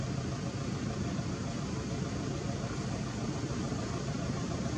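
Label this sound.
background noise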